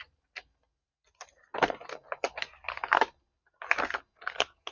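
Irregular light clicks and taps from hands handling small objects, faint at first and busiest over the last few seconds.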